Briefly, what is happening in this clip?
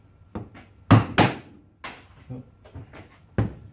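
Claw hammer striking a screwdriver to knock surface-mount components such as ceramic capacitors off a circuit board.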